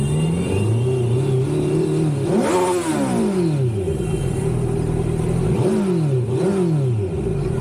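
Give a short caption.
Kawasaki Z900's inline-four engine running under way, its revs rising and falling in short blips a few times. Vehicle horns honk briefly several times over it.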